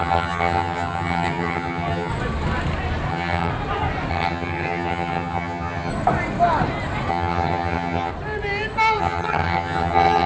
Ln., Sec., Xi’an St., Beitou Dist., Taipei City - Traditional markets